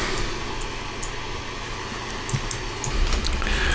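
A few faint, sharp clicks from the computer as the slides are advanced, over a low steady hum.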